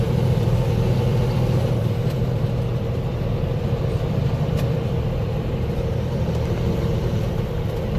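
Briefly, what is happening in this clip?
Steady drone of a semi-truck's diesel engine and tyre and road noise, heard from inside the cab while cruising on a highway.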